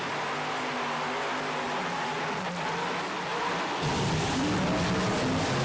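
Monster truck engines running and revving across the arena floor. About four seconds in, one truck revs up louder.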